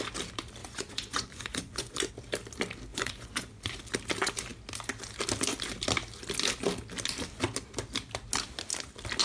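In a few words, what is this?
slime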